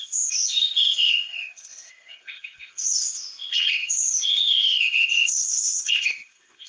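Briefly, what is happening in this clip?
Brown-chested jungle flycatcher (sikatan rimba dada coklat) singing in short bursts of varied high whistles and trills separated by brief pauses.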